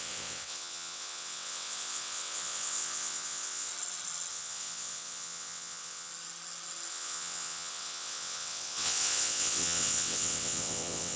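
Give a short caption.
A power tool's spinning wire cup brush scrubbing rust off a steel dagger blade: a steady motor hum under a scratchy hiss of wire on metal. The sound changes abruptly several times, growing louder and harsher when the brush bears on the blade.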